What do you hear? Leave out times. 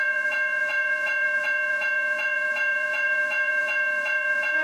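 A grade-crossing bell rings steadily while a New Jersey Transit Arrow III electric multiple-unit train approaches, sounding its horn in the crossing pattern of two long blasts, a short one and a long one.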